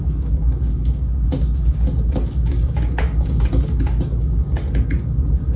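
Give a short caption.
Typing on a computer keyboard: irregular bursts of keystrokes with short pauses between them, over a steady low hum.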